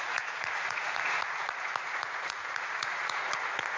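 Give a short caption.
Audience applauding.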